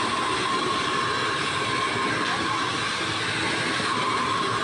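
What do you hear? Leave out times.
Handheld hair dryer running steadily: a constant rush of blown air with a steady whine, held close while it dries the hair.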